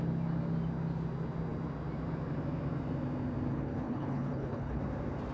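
A steady low machine hum under outdoor background noise, thinning out near the end.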